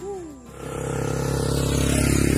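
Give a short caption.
A motor vehicle passing by on the road.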